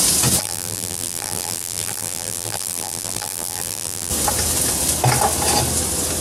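Pork sizzling in a frying pan over a wood fire, with repeated short clatters as the pan is tossed and the meat flipped. The sizzle cuts off suddenly near the end.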